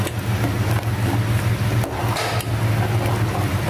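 A metal ladle stirring boiling pumpkin soup in a metal pot, with scattered clinks and scrapes against the pot and a short noisier stir about two and a half seconds in. Under it runs a steady low mechanical hum.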